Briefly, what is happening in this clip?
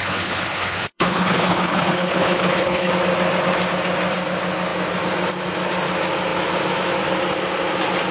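Straddle olive harvester at work over a hedgerow row of olive trees: its engine and shaking head running steadily as the machine strips the branches.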